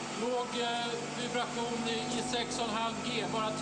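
A man talking over a steady mechanical hum with a few held tones from the vibration-test shaker rig.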